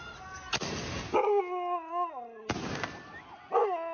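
Dog howling in two long calls that slide down in pitch, while fireworks go off with two sharp bangs, each trailing off in a crackling hiss.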